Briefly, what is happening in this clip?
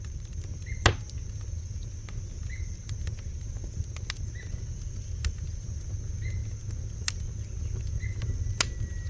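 Night-time outdoor ambience: a steady high insect drone over a low rumble.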